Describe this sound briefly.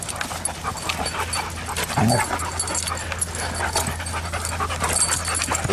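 Dogs play-fighting: heavy panting and scuffling.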